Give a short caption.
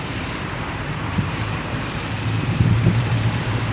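Street traffic: motor vehicle engines running.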